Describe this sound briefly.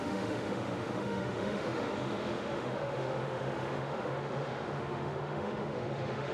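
A pack of dirt-track modified race cars running laps, their engines blending in a loud, steady drone.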